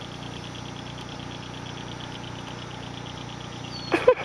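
Insects, likely crickets, chirping in a fast, even pulse over a steady low hum. Near the end a quick run of short, high-pitched calls starts.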